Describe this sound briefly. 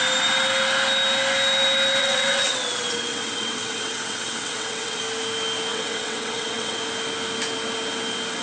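Hoover WindTunnel Max upright vacuum cleaner running with a steady motor whine.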